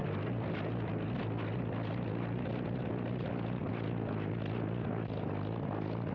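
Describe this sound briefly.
The engine of a 1929 helicopter car running steadily, driving its large flat disc propeller, which spins and moves up and down, through a chain-driven jackshaft and transmission. It is a steady mechanical drone with a fast, even clatter, dull in tone as on an old film soundtrack.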